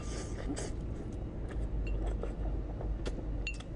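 A chicken head being eaten by hand: sucking and chewing at the small bones, with a few sharp clinks, some briefly ringing, against a porcelain plate, over a steady low hum.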